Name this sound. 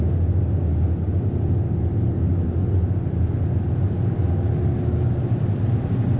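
ferry engine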